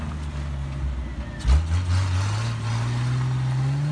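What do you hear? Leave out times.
Jeep rock crawler's engine run at high revs on a steep trail climb, to clear out carbon.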